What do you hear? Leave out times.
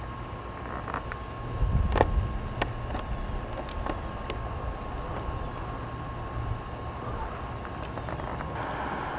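Insects singing in a steady, high-pitched chorus.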